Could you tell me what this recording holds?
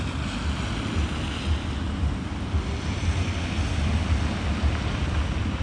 Sound effects > Vehicles
A car passing by from distance on Lindforsinkatu 2 road, Hervanta aera. Recorded in November's afternoon with iphone 15 pro max. Road is wet.
rain, tampere, vehicle